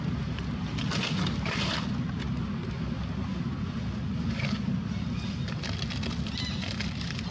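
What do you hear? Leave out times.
Dry leaves rustling and crackling as a macaque infant crawls through them against its mother.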